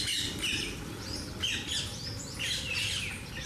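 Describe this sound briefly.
Rose-ringed parakeets chirping and calling in short, frequent, high notes while they feed.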